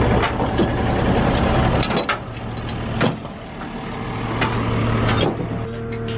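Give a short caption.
An engine idling steadily, with sharp metal clanks and knocks as chains and binders securing a load on a trailer are worked loose.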